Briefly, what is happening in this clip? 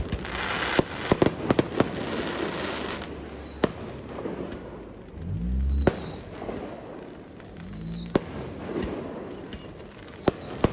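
Fireworks display: sharp bangs of shells bursting.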